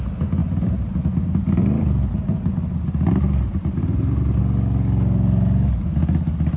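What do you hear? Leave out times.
Off-road vehicle engine running hard under riding load, its pitch rising and falling over and over as the throttle is opened and closed, with scattered knocks and rattles.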